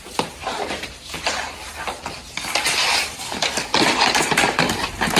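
Hockey skates scraping and carving on a backyard rink, with short clacks of sticks and puck throughout. The sound grows busier toward the end, with a loud bang near the end.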